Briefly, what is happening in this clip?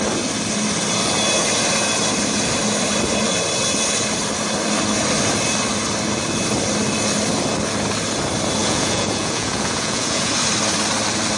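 Westland Sea King Mk42 helicopter's main rotor and twin turboshaft engines running loud and steady, with a low hum and a high turbine whine, as it hovers and climbs away carrying a jeep on an underslung sling.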